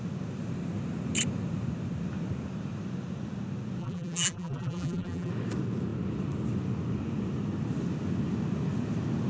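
Steady low rumble of ocean surf at the shoreline, swelling slightly. Two sharp clicks stand out, about three seconds apart.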